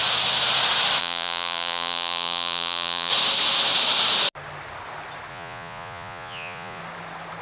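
A loud, steady hiss of outdoor background noise that cuts off abruptly about halfway through. It gives way to a much quieter outdoor background with a faint low hum and a brief short sound near the end.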